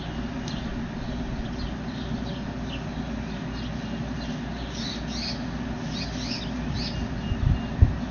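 Small songbirds chirping over a steady low outdoor rumble, with two dull thumps near the end.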